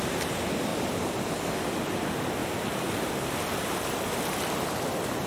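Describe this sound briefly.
Small sea waves breaking and washing up a sandy beach, a continuous rush of surf.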